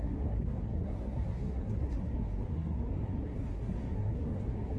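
Steady cabin noise of an Airbus A321-231 on final approach, heard from a window seat over the wing: the IAE V2500 engines and the rush of air over the airframe, with a faint steady whine above it. No touchdown thump is heard yet.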